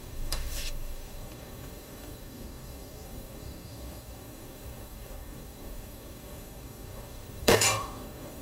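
A single shot from a Diana 54 Airking Pro spring-piston air rifle, about seven and a half seconds in: one sharp crack with a brief ringing tail, against otherwise faint background.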